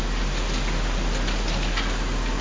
muenster, main station, track - muenster, bahnhof, gleis 12
soundmap nrw: social ambiences/ listen to the people - in & outdoor nearfield recordings
hier - bahnhof ambiencen
24 April 2008, 21:25